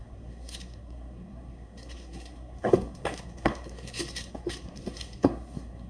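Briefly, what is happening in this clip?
Hands handling and pressing adhesive stud strips onto a hard clutch purse shell.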